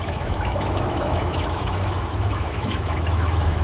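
Steady low-level background noise: an even hiss with a faint low hum underneath, and no distinct event.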